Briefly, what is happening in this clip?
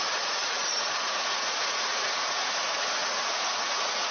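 Rice combine harvester running steadily with its engine and threshing gear working, a loud, even mechanical din with a faint steady hum.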